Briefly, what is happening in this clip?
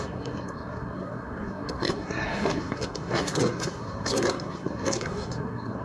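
Scattered rustles, crinkles and short knocks as a large carp is handled and held on a nylon unhooking mat, over a steady low background rumble.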